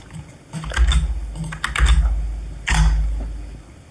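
Computer keyboard keys struck a few separate times, each press a short click with a dull thump, the sharpest about three seconds in.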